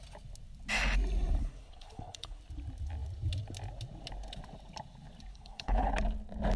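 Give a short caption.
Underwater sound picked up by a spearfisher's camera housing: a low rumbling rush of water that swells and fades in stretches.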